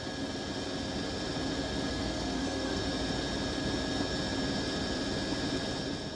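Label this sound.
engine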